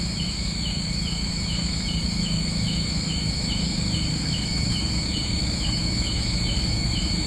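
Night insects, crickets among them, chirring steadily in several high pitches, with one call pulsing evenly about twice a second.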